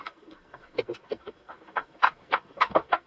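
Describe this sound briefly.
Screwdriver clicking and scraping against the terminal screws of a plastic electrical enclosure.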